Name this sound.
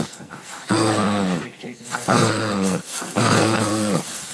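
dog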